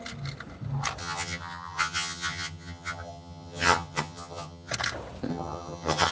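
Small plastic parts of a Barbie Dream Camper playset clicking and clattering as a child's hands move them about, several sharp clicks with light rattling between.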